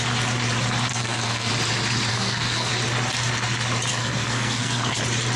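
Steady low sizzle of duck pieces in a frying pan over a constant low hum, with a few light clicks of metal tongs and a fork against the pan.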